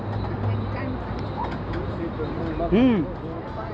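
Busy street ambience: a steady low hum with traffic and background voices. A short hummed 'mm' comes about three seconds in.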